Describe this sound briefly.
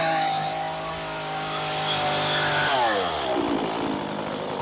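Two-stroke gas chainsaw carving into a block of wood.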